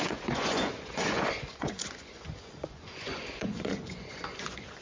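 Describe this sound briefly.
Handling noises.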